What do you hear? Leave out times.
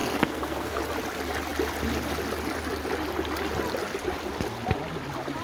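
Shallow stream running and trickling over rocks close by, a steady rush of water.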